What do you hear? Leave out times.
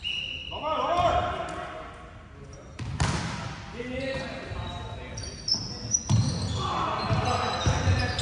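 Indoor volleyball rally: the ball is struck repeatedly with sharp smacks, and players shout calls. Everything echoes in a large sports hall.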